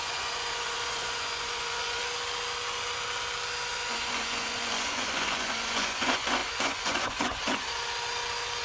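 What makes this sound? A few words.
pole saw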